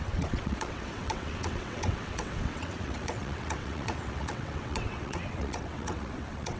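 Regular sharp ticking, about two and a half ticks a second, over a faint low rumble.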